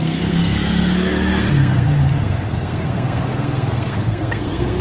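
A motor vehicle's engine running close by in street traffic, its note dropping lower about two seconds in.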